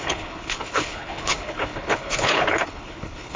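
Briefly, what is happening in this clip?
Paper rustling and crinkling as a large folded instruction sheet is handled, in short irregular bursts with scattered clicks and taps.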